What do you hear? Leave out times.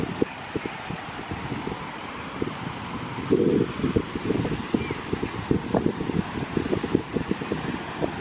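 Wind buffeting the microphone over the wash of surf.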